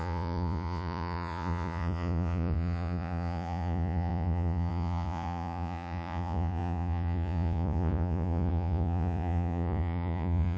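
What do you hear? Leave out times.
Backpack brush cutter's small engine running at high revs while its blade cuts tall grass, the pitch wavering up and down as the load changes.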